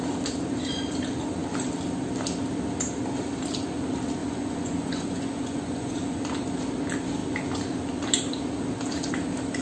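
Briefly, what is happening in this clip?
Eating sounds: fingers mixing and scraping rice on a steel plate.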